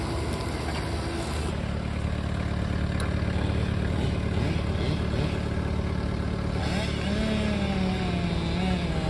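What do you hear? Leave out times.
Diesel engine of a Vermeer S925TX tracked mini skid steer running steadily while its grapple moves logs.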